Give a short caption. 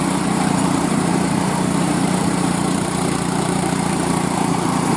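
Small single-cylinder gas engine driving a homemade motorized snow sled, running steadily under load, its pitch shifting slightly now and then.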